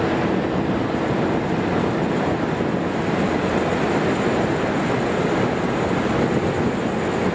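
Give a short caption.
Ploeger MKC-4TR tracked spinach harvester running as it mows through the field, a steady machine drone with wind buffeting the microphone. A faint high steady tone runs under it.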